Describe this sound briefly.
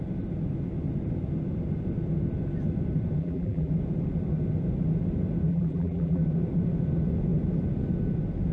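Boeing 737-800's CFM56-7B turbofan engines at low taxi power, heard inside the cabin over the wing.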